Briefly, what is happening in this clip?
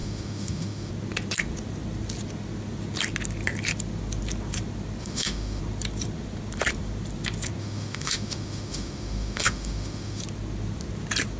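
Sticky clicks and crackles of slime being peeled out of the cells of a clear plastic cube-shaped mold.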